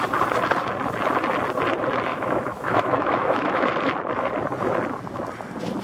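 A sled sliding down a slope over frosty grass and thin snow: a steady, rough scraping and crackling, with wind buffeting the microphone.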